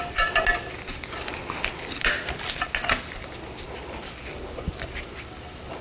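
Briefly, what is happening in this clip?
Steel wrench and nuts clinking against the cast flange of a catalytic converter as a stud is threaded into it and a wrench is set on its double nuts.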